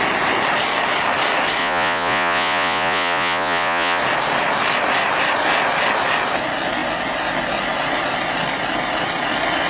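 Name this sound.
propane torch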